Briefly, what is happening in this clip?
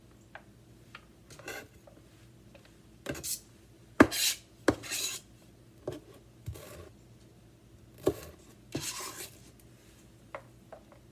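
Kitchen knife scraping and rubbing in short, irregular strokes as chopped red onion is scraped off a plastic cutting board and wiped from the blade.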